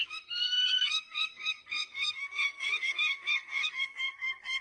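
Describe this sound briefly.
Peregrine (shaheen) falcon calling: a few spaced calls early on.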